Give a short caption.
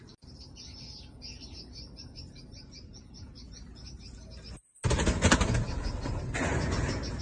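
Insects chirping in a fast, even pulse.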